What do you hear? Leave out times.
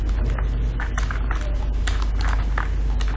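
Scattered key clicks on a computer keyboard over a steady low electrical hum.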